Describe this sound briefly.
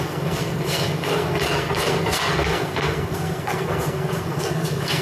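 Aluminium wing rib being bent at its flange with a hand tool on the workbench: a dozen or so irregular scrapes, clicks and taps as the sheet metal is worked to take the bow out of the rib. A steady low hum runs underneath.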